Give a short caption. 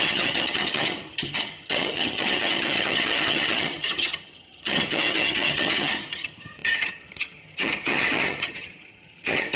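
Metal spoon rapidly knocking and scraping against a steel pan as cooked, crumbled chicken is chopped and stirred.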